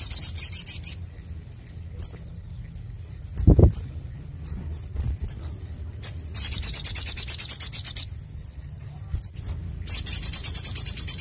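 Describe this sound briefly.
Male olive-backed sunbird singing.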